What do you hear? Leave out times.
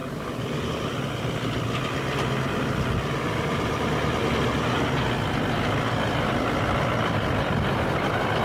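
Toyota LandCruiser 200 Series V8 driving up a steep, sandy four-wheel-drive track.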